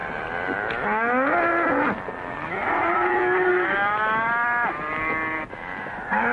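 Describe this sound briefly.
A herd of cattle being driven, mooing over and over, the calls overlapping with hardly a pause. It is heard on a thin old film soundtrack with a low hum beneath.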